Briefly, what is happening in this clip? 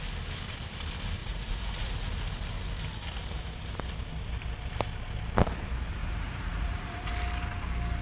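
MAZ-105 articulated city bus approaching on wet asphalt: diesel engine rumbling and tyres hissing through the water, growing louder as it nears.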